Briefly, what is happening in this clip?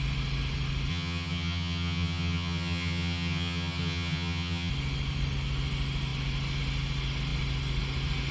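Small helicopter in steady cruising flight, heard from inside the cabin: an unbroken drone of engine and rotors with a strong low hum under a steady rushing hiss.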